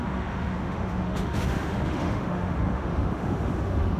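City street traffic: a steady low rumble of vehicle engines, with a short hiss about one and a half seconds in.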